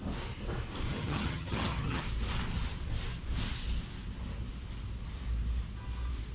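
Bucur V2A-T tram running, heard from inside the passenger cabin: a steady low rumble from the running gear, with a rapid clatter of about three knocks a second over the first half that gives way to a smoother rumble.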